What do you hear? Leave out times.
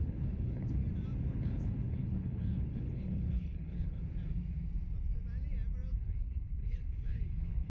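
Airflow from a paraglider in flight buffeting an action camera's microphone: a loud, steady low rumble of wind noise.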